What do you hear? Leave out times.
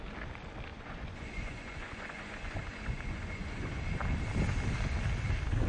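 Wind buffeting the microphone of a camera carried on a moving bicycle on a dirt track, a steady rumbling noise that rises and falls.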